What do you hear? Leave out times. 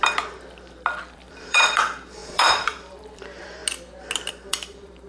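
Two metal forks clinking irregularly against a ceramic bowl while tossing wide egg noodles in meat sauce. The clinks are sharp and briefly ringing, some much louder than others, with quieter stirring of the noodles between them.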